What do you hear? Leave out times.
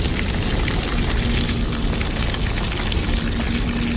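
A man urinating onto the ground.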